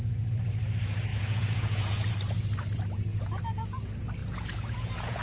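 A steady low engine drone with a constant pitch. Light splashes and ticks from wading in shallow water come over it in the middle.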